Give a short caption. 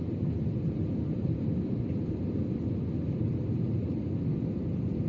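Steady low rumble of a jet airliner's engines and rushing airflow heard inside the passenger cabin.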